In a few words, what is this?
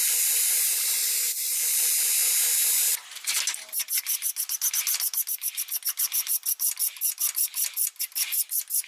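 file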